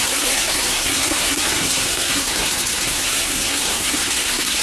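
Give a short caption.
A water fountain splashing and pouring steadily.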